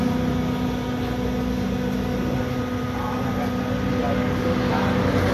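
Steady machine hum at a constant pitch, the sound of a motor running without change.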